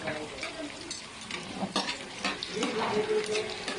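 Chopped onion, garlic and ginger sizzling lightly in oil in a metal wok, while a slotted metal spatula stirs them, scraping and clicking against the pan again and again.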